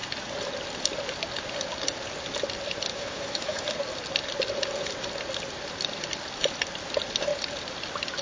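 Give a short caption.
Underwater ambience picked up by a camera held beneath the surface of a coral lagoon: a steady hiss with many small scattered clicks and crackles, and a low drone that swells and fades.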